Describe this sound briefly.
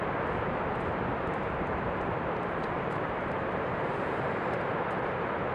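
Niagara Falls in winter: the steady, unbroken rushing noise of the waterfall.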